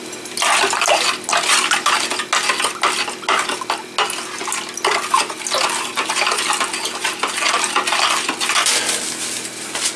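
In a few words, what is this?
spoon stirring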